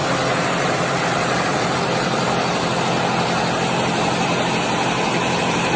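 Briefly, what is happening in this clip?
A vehicle engine running steadily at an even, unchanging pitch, with a constant hiss over it.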